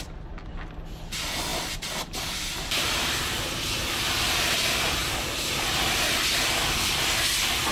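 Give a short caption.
Suction-feed compressed-air spray gun hissing steadily as it sprays paint.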